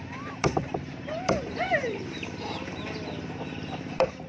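A freshly forged survival knife chopping into meat and bone on a chopping block: three sharp chops, about a second apart and then one more near the end, the last the loudest. Chickens cluck between the chops.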